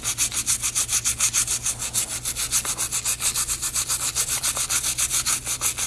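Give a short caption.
Toothbrush bristles scrubbing an aluminum part of a Silencer Co. Sparrow 22 rimfire suppressor with quick, continuous back-and-forth strokes, a steady scratchy scrubbing that works lead and carbon fouling loose.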